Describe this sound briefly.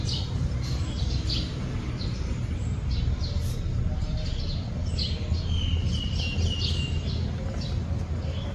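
Small birds chirping in short, scattered calls throughout.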